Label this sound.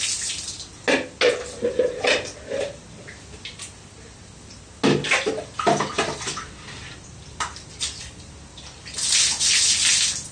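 water splashing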